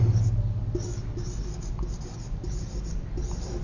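Marker pen writing on a whiteboard: a run of short, faint rubbing strokes as a word is written out.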